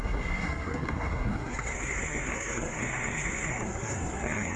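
Whitewater rushing under a surfboard, heard through a board-mounted action camera's microphone with wind buffeting it.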